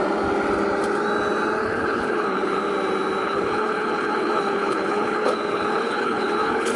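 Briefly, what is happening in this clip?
A large radio-controlled model vehicle running steadily.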